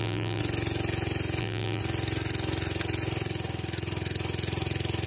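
Small minibike engine running steadily as the bike is ridden off, a fairly even low drone with little change in pitch.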